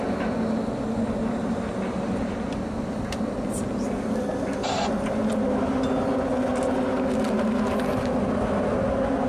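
Traffic crossing the Mackinac Bridge overhead, the tyres humming on the open steel grating of the deck: a steady drone like a hive of angry hornets.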